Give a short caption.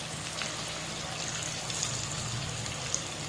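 Boiled elephant foot yam (jimikand) pieces shallow-frying in oil in a kadhai: a faint, steady sizzle with a few small pops.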